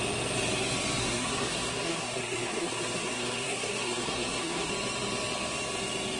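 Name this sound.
furnace inducer motor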